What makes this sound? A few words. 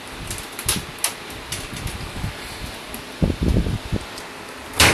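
computer fan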